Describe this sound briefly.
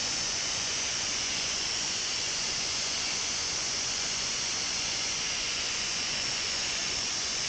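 Plasma cutter's arc and air jet making a loud, steady hiss as it cuts through metal plate.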